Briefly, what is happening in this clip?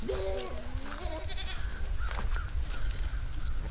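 A goat bleating up close.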